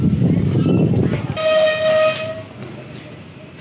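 A single steady horn toot lasting about a second, near the middle. Before it comes a stretch of loud, rough rumbling noise.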